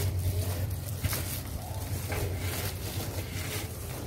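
A thump right at the start, then faint, irregular rustling and crinkling of the clear plastic stretch wrap around a car tyre as hands grip and turn the tyre.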